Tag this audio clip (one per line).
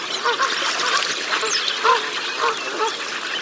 ambient
birds
field-recording
geese
goose
nature
reservoir
water